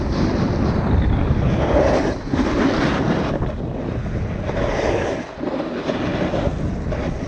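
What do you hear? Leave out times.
Wind buffeting the microphone of a camera moving fast downhill.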